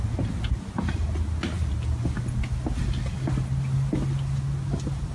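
Footsteps on a concrete walkway: a series of light, irregular clicks about two a second, over a low steady hum.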